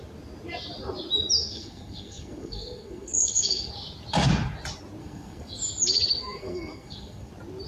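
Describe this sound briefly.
Small birds chirping.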